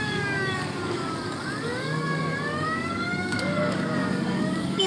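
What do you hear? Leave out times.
A siren wailing.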